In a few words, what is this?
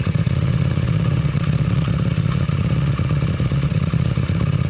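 motorcycle exhaust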